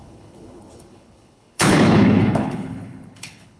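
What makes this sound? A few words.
gunfire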